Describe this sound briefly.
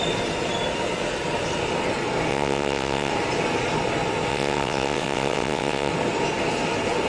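High gas burner flame running with a steady roar under a pan of milk tea boiling up in thick froth, stirred and lifted with a wooden ladle.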